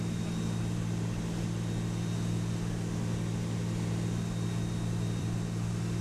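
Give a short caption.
Microlight's propeller engine running steadily at takeoff power through the ground roll and lift-off, one even pitch with no revving, under a steady rush of airflow noise.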